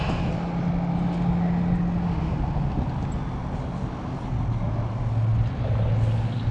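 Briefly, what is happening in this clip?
A steady engine drone whose pitch steps down several times, with scattered light clicks and taps over it.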